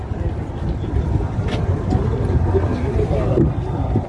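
A Honda City's driver door unlatching with a single sharp click about three and a half seconds in as it is pulled open, over low background chatter.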